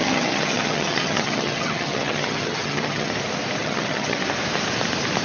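A steady, even hiss with no clear rhythm or pitch.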